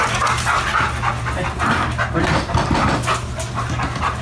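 A dog panting in steady strokes, loudest in the first second and then fainter, with a couple of light knocks near the middle.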